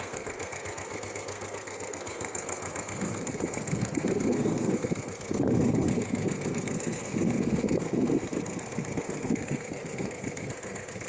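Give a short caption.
John Deere L tractor's two-cylinder engine running steadily at a distance with a fast, even beat.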